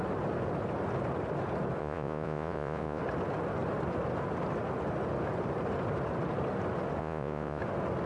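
Heavy rain outside heard from inside a room: a steady, muffled rushing with the high end dulled.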